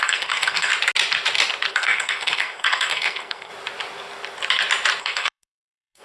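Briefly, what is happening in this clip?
Computer keyboard typing.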